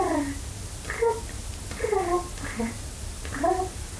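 A kitten mewing in about five short cries, each under a second, most falling in pitch and the last rising. The kitten is arched and puffed up with fear.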